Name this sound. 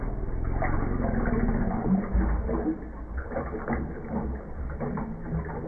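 machete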